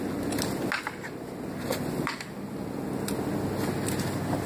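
Carved wooden practice swords clacking together in sparring: two sharp wooden knocks, about a second in and again just after two seconds, with a few fainter taps between.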